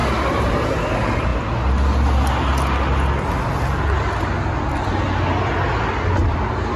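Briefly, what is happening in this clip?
Steady street traffic noise.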